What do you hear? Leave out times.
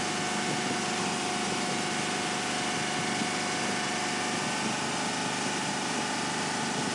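Newly built Ford 351 V8, carbureted, running on an engine dyno during its break-in, holding a steady speed.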